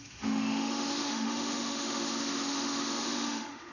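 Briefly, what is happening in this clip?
Norfolk & Western steam locomotive blowing its deep, chord-like steam whistle for a grade crossing: long, long, short, long, with steam hissing in each blast. Before the whistle, only the train running is heard.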